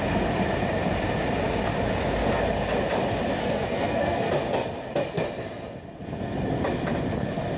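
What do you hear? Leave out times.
Passenger train running on the rails through a short snow tunnel, heard from inside a coach: a steady loud rumble of wheels on track.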